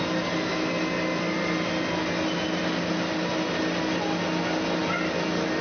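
A motor running steadily: an even hum with a hiss over it.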